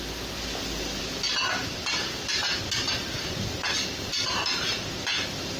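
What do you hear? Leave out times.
Metal ladle scraping and knocking against a large aluminium cooking pot in about nine irregular strokes as tomato puree is added and stirred into a sizzling oil-and-tomato base.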